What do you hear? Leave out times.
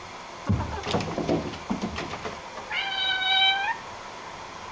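A thump and a few light knocks.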